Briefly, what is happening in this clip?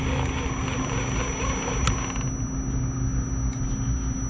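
Scale RC crawler truck's electric motor and geared drivetrain running slowly under load as it crawls up a steep rock wall, a steady whine over low rumble.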